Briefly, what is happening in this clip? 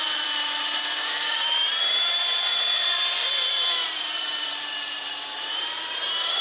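Small battery-powered RC helicopter lifting off and flying: a steady motor and rotor whine whose pitch wavers up and down as the throttle and load change.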